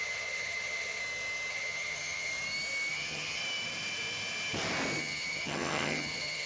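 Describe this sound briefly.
Jet-powered semi truck's jet engine running with a loud, steady high-pitched whine, its pitch lifting and wavering slightly now and then.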